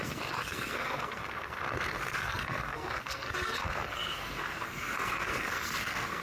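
Wind and road noise from a moving motorcycle in traffic, with a brief high-pitched beep about three and a half seconds in.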